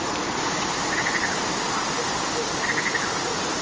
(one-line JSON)
{"title": "Orange Grove by Çıralı Mezarlığı, Turkey - Portakal Ağacı Korusu", "date": "2018-12-21 23:36:00", "description": "Recorded with a Sound Devices MixPre-3 and a pair of DPA4060s", "latitude": "36.41", "longitude": "30.47", "altitude": "1", "timezone": "Europe/Istanbul"}